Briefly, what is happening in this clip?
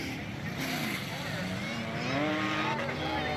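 Several race car engines running around a dirt track together, their pitch rising and falling as the cars speed up, slow and pass.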